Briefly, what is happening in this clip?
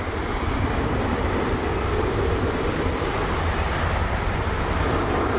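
Airbus A319-112's twin CFM56 turbofan engines at takeoff power during the takeoff roll.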